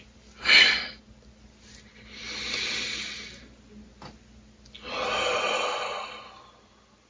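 A man breathing audibly: a quick sharp breath about half a second in, then two long sighing breaths, the second louder and with a little voice in it.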